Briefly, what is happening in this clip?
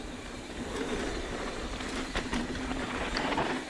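Mountain bike ridden fast down a dirt trail.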